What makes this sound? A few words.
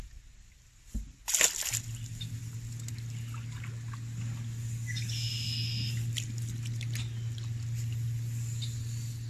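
red-winged blackbird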